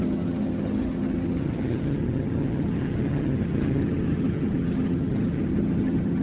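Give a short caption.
Sea-Doo personal watercraft engine running.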